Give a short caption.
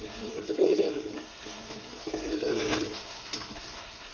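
Dönek (Turkish roller) pigeons cooing, one low rolling coo after another with short pauses between.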